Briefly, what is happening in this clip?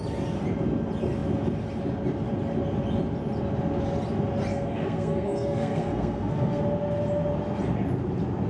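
Singapore MRT train running, heard from inside the carriage: a steady loud rumble of wheels on rail with some rhythmic clacking.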